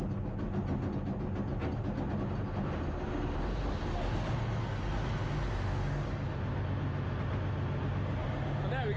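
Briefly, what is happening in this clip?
The 15.8-litre V6 diesel of a BMP-based armoured recovery vehicle catching on the starter and running, cold, with the throttle partly open.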